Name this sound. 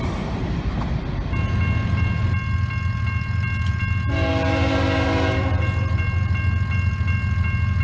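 train horn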